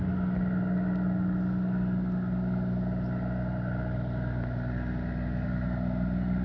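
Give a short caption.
Large ship's diesel engines running with a steady low drone.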